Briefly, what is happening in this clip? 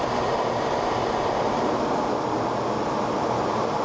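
Steady engine and airflow noise heard inside an F-15 fighter cockpit in flight.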